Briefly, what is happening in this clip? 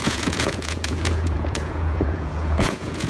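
A 12-shot 2.5-inch shell firework cake going off.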